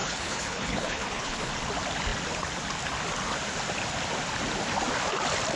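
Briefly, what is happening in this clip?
Shallow stream riffle flowing steadily around a wading angler, an even rush of water.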